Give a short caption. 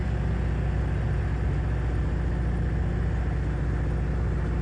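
Steady drone of a CubCrafters Carbon Cub's piston engine and propeller in flight, heard from inside the cockpit.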